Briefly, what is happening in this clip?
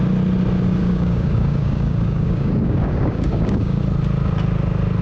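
Engine of the vehicle carrying the camera running steadily while driving along a road.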